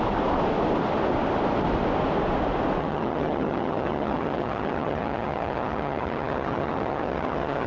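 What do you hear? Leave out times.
Small waves washing in over shallow, flat sand at the water's edge, with wind on the microphone.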